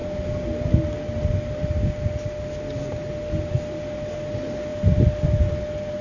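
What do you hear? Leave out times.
Hands handling a smartphone on a work mat.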